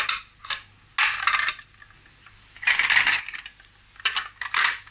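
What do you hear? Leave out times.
Plastic Lego Duplo truck parts being handled and pressed together: a run of sharp clicks and taps.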